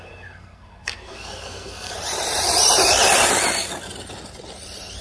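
Arrma Typhon 6S RC buggy's brushless motor and tyres running over grass, growing louder for about two seconds midway as it speeds up, then fading as it pulls away.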